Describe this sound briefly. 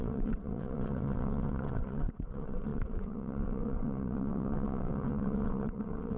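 Jetboat engine running steadily at speed, with water rushing along the hull.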